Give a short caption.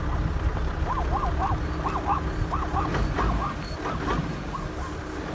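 A plains zebra calling.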